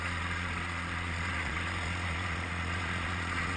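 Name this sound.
ATV engine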